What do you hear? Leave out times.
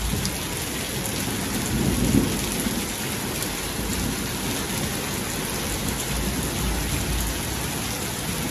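Heavy rain hissing down steadily on a street and wet road, with low uneven rumbling underneath.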